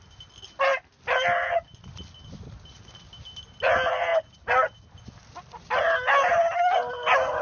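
Beagles baying on a rabbit's scent trail: repeated short bark-howls, a few spaced calls at first, then coming thick and almost without a break in the second half.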